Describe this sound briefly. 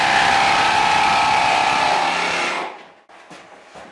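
Electric jigsaw cutting through a plywood board.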